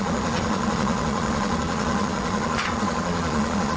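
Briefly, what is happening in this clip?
A steady, loud motor drone like an engine running without change, with a few faint clicks over it.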